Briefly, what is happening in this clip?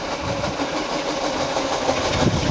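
15-inch-gauge steam locomotive pushing a snowplough through deep snow, its exhaust beating rhythmically and growing louder as it approaches and draws level.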